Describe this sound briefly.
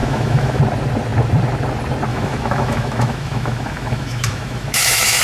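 A chef's knife slicing an onion on a wooden cutting board.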